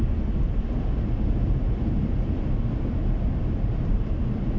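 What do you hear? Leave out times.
Steady low rumble of a car's road and engine noise heard from inside the cabin while cruising at highway speed.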